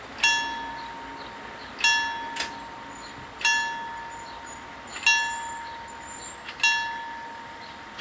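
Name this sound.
crossing bell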